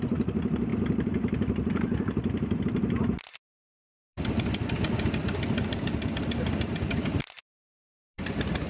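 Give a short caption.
Custom chopper motorcycles idling together, their engines making a fast, even firing beat.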